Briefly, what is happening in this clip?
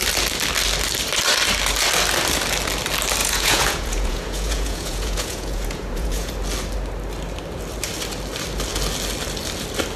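Jewelry packaging being crinkled by hand as a set of earrings is unwrapped.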